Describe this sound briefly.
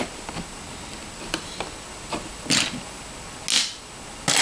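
Plastic LEGO bricks clicking and clattering as pieces are pressed together and picked from a loose pile: irregular sharp clicks.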